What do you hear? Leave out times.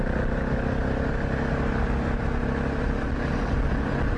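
Motorcycle engine running steadily under heavy wind rush on a helmet-mounted microphone while riding at road speed.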